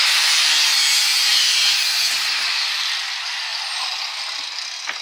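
Power tool cutting through the steel of a steak knife, a steady high grinding rasp that tapers off over the last couple of seconds.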